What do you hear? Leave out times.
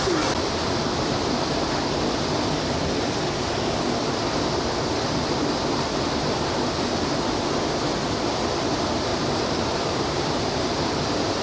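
Steady, even rushing noise like running water or a constant hiss, unchanging in level.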